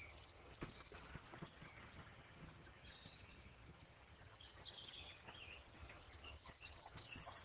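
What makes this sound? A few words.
songbird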